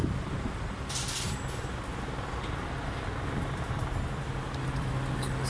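A group of distant helicopters flying overhead, heard as a steady low rotor drone over the city's background noise.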